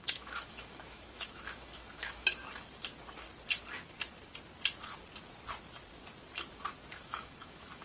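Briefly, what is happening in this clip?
Close-up eating sounds: a person chewing and crunching a breakfast plate of bacon, hash browns, sausage, eggs and biscuit, with many irregular sharp clicks and crunches.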